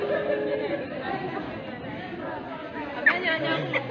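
Several people talking at once in a room, overlapping voices with one voice briefly louder about three seconds in.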